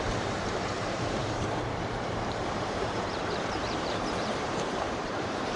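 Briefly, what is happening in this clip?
River current rushing over a rocky riffle in a steady wash.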